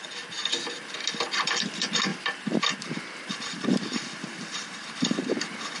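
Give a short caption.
Rubber-padded metal pier feet being handled and fitted onto aluminium legs: scattered clicks and knocks, in two clusters. Between the clusters a broad rushing sound swells and fades.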